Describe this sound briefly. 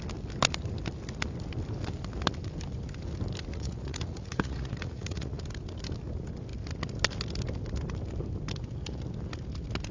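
Wood fire burning: irregular sharp crackles and pops over a steady low rumble.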